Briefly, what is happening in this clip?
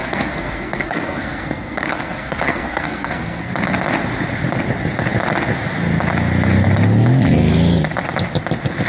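Aerial fireworks shells bursting in a continuous string of bangs and crackles.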